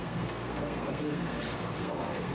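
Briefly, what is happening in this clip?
Indistinct speech, faint and broken, over a steady low background hum.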